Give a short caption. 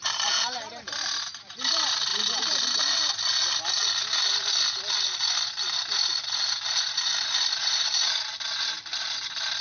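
Men's voices talking, with metallic rattling and clicking from the chain hoist and chains as the bullock is lifted in its sling for shoeing.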